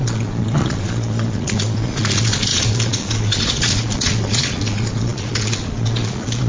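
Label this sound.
candy wrapper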